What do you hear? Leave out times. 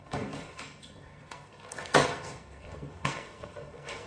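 Cardboard advent calendar being handled and its perforated door pushed open: three sharp knocks and scrapes of cardboard.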